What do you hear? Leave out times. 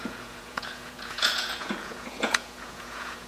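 Light clicks and taps of small metal parts being handled as a flat washer is fitted over the buttstock stud of a Beretta 391 shotgun.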